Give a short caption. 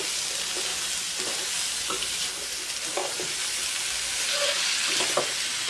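Chicken pieces sizzling in a hot wok while a wooden spatula stirs and turns them. The sizzle is a steady hiss, broken by scattered knocks and scrapes of the spatula against the wok.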